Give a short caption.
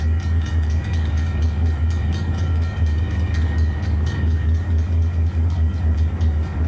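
Grade-crossing bell ringing steadily over a low, steady rumble.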